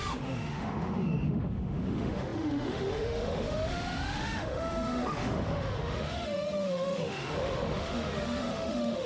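Brushless motors and propellers of a Geprc Mark 5 five-inch FPV quadcopter whining in flight, the pitch sweeping up and down as the throttle changes, then holding steadier near the end.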